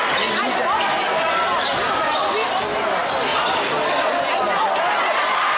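A basketball bouncing on a hardwood gym floor during live play, under the steady din of a large crowd's many voices echoing in the gym.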